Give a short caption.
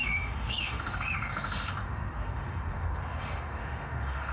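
Woodpeckers calling outdoors.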